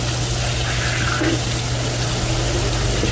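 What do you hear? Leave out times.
Steady hiss with a low hum underneath, broken by scattered sharp clicks and knocks.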